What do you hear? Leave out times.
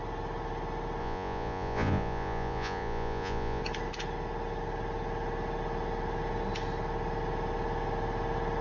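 A few sharp metal clinks and knocks as a steel tailpipe expander tool is handled, worked off an exhaust pipe and set down.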